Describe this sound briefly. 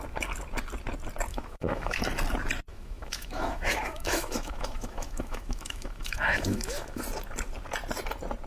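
Close-miked eating sounds of a person biting and chewing braised pig trotter skin: a steady run of short smacks and clicks from the mouth.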